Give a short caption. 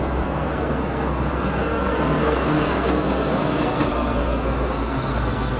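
Steady road traffic noise, a continuous low rumble of passing vehicles.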